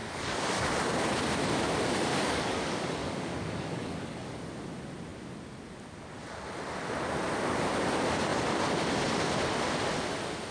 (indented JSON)
{
  "title": "Qianshuiwan, Sanzhi Dist., Taiwan - At the beach",
  "date": "2016-04-15 06:59:00",
  "description": "At the beach, Sound of the waves\nZoom H2n MS+XY + H6 XY",
  "latitude": "25.25",
  "longitude": "121.47",
  "altitude": "1",
  "timezone": "Asia/Taipei"
}